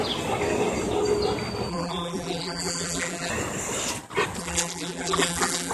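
A dog making faint, short, high-pitched whining sounds, followed by a few light clicks near the end.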